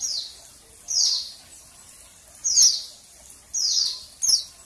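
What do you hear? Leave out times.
Female white-eye (pleci) calling: short high chirps, each falling in pitch, coming in quick runs of two to four notes and repeated steadily. These are the female's calls that keepers play to prompt male white-eyes to sing.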